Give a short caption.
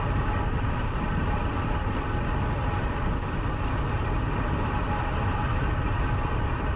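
Steady wind rushing over the microphone of a bike-mounted camera, together with road-bike tyres running on tarmac.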